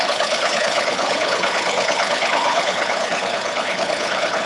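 Demolition derby car engines idling steadily, a continuous rapid rumble with no revving.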